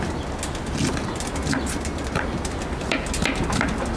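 Kitchen knife chopping onion on a wooden cutting board: irregular sharp knocks of the blade on the board, about one every half second, coming quicker in the second half.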